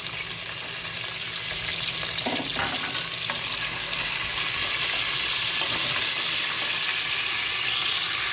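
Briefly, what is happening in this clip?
Sliced garlic dropped into hot oil in an aluminium pressure-cooker pot and sizzling.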